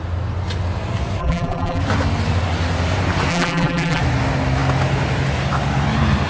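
Road traffic: a vehicle engine's low, steady rumble with tyre hiss that swells toward the middle and fades again as a vehicle goes by.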